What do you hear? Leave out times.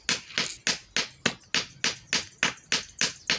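Hammer knocking a nail into a wooden stick joint.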